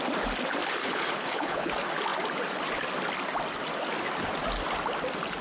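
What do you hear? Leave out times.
Kayak paddle strokes in river water: the blade dipping and splashing.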